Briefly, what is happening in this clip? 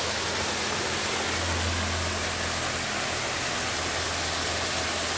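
Floodwater from a small dam spilling over a concrete ledge below its culvert pipes, a steady rushing pour of a waterfall into the flooded creek.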